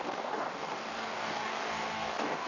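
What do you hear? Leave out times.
Vespa PX scooter's single-cylinder two-stroke engine running under way, heard from on board over steady wind and road noise. Its note drifts slowly as the speed changes.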